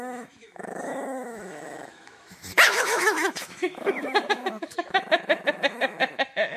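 Long-haired chihuahua giving a warning growl: two long wavering snarls, a sharp bark about two and a half seconds in, then a fast run of short growls, about five a second.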